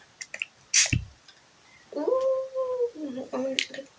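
One short spritz from a pump spray bottle of makeup setting spray about a second in, followed by a low thump. A long, steady voiced sound follows a second later.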